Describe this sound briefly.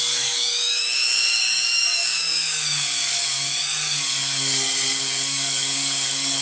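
Dremel rotary tool running at high speed with a nylon brush scrubbing corrosion off a rusty adjuster nut and threaded rod; the motor's steady whine dips in pitch and recovers several times as the brush is pressed onto the part.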